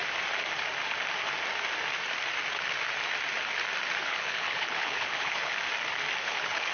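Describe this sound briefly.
Steady rain falling on trees and foliage: an even hiss with scattered drip ticks.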